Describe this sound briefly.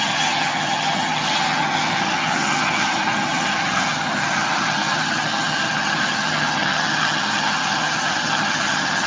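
Radio-controlled scale BK 117 helicopter model spooling up on the ground.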